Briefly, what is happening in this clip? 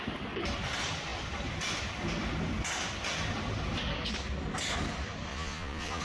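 Dry-dock shipyard noise: a steady low machinery rumble with short hissing bursts at irregular intervals.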